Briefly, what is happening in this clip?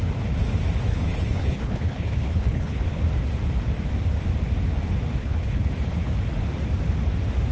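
Floodwater rushing strongly and steadily out of an overflowing reservoir: a loud, even roar of water.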